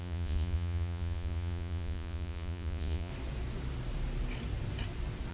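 A few faint computer mouse clicks, one a quick double click about three seconds in, over a low steady hum.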